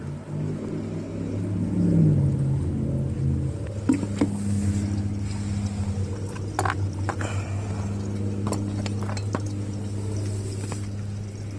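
A steady low engine-like hum, with a pitch that sags briefly about one and a half seconds in, and a few sharp light clicks, typical of small metal parts being handled.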